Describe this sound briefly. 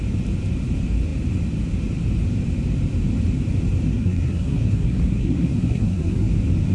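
Steady cabin noise of a jet airliner on approach: a low rumble of engines and airflow heard from inside the cabin, with a faint steady high whine over it.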